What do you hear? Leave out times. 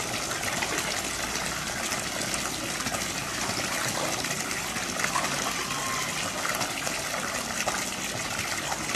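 Steady gushing and splashing of water in a small concrete pool as Asian small-clawed otters swim and play in it.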